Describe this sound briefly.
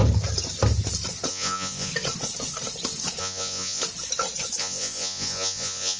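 Tap water pouring onto a prickly pear cactus pad in a stainless steel mesh strainer, with the strainer rattling and knocking against the steel sink as it is worked back and forth to strip the spines.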